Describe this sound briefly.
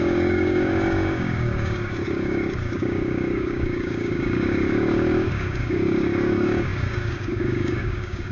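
Dirt bike engine running under a changing throttle, revving up and easing off repeatedly.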